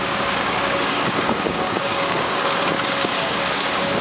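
Steady noise of a ship under way: a constant engine drone mixed with wind noise, with a faint steady hum.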